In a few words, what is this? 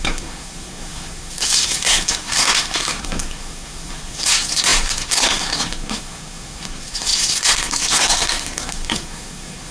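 card pack wrapper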